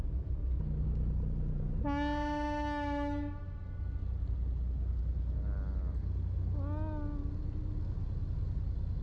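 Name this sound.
ferry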